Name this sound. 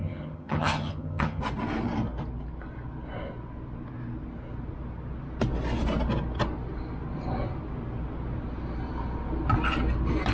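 cutting board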